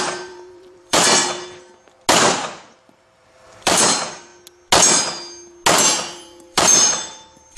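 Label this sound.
pistol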